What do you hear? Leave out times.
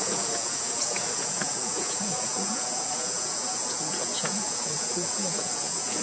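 Steady high-pitched drone of an insect chorus, such as cicadas or crickets, holding even throughout.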